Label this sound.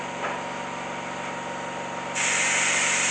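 spray gun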